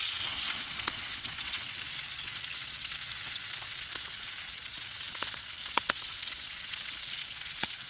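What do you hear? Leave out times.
Rib eye steak sizzling in oil in a steel frying pan: a steady high hiss that starts suddenly as the steak hits the hot pan, with scattered small pops.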